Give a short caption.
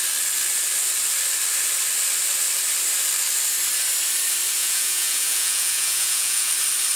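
Die grinder with a small ball-shaped bit grinding down the machinist ridge beside the valve seat in a cast iron Ford FE 390 cylinder head's combustion chamber.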